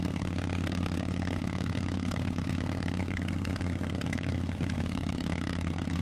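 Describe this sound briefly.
Harley-Davidson Forty-Eight's air-cooled 1200 cc V-twin running loud through Vance & Hines exhausts, holding steady revs.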